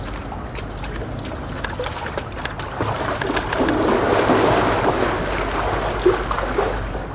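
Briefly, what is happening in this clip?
Pool water sloshing and splashing as polar bears swim.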